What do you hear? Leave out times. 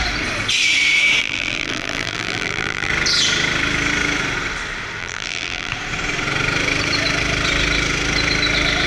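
Go-kart motor running and rising and falling in pitch through the corners, heard from on board the kart, with several short sharp noises along the way.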